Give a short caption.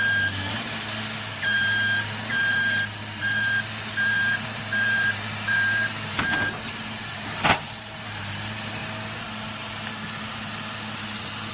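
Caterpillar 325D excavator's diesel engine running steadily.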